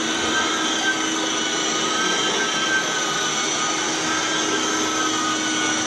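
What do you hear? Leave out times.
Rotovac DHX rotary carpet-extraction head running over carpet under the extractor's suction: a steady rushing suction with a high whine that wavers slightly.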